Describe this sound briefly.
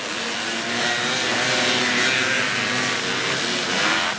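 Engines of several Honda Odyssey and Pilot off-road buggies racing, revving up and down in overlapping rising and falling whines.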